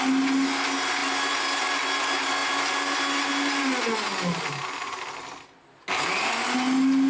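Electric blender motor blending thick homemade mayonnaise in bursts. It spins up to a steady hum, is switched off about three and a half seconds in and winds down with falling pitch, then is switched on again and spins back up near the end. The blender is run intermittently to spare the motor and blend the mix evenly.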